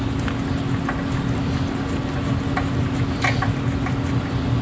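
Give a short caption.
Scattered sharp metallic clicks and clinks from a hand wrench tightening the front brake caliper bolts, about eight of them spread unevenly, over a steady low background hum.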